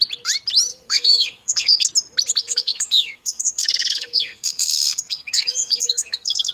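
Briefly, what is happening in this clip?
European goldfinch singing: long phrases of rapid, high chirping notes.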